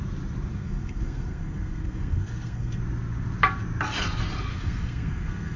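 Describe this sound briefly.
Kitchen utensils and containers handled while filling pita wraps.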